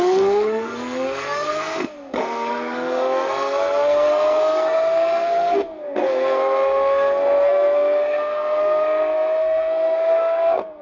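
Lamborghini Murcielago LP640's 6.5-litre V12 with a straight-piped, catless Fi exhaust accelerating hard through the gears: the engine note climbs steadily in each gear, broken by three upshifts about two, six and ten and a half seconds in. Near the end it lifts off and fades as the car recedes.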